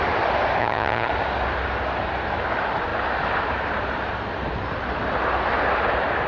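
The four Allison T56 turboprop engines of a C-130H Hercules running as it taxis: a steady drone of propellers and turbines that swells a little about five and a half seconds in.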